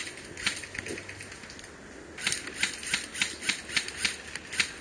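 Airsoft guns firing semi-automatic, heard as a string of sharp clicks that come only now and then at first. About halfway through they speed up to three or four shots a second, uneven in spacing.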